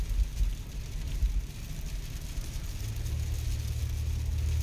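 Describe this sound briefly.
Inside a Mercedes-Benz car driving on a rain-soaked road: a steady low rumble of engine and road noise, with the tyres hissing on the wet surface.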